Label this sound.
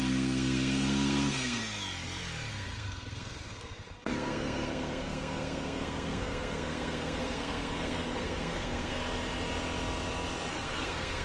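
motorcycle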